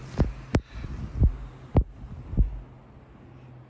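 Five dull thumps, irregularly spaced through the first three seconds, over a faint low hum.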